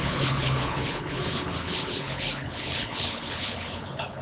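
Cloth duster rubbing chalk off a blackboard in quick back-and-forth strokes, fairly faint, stopping about four seconds in.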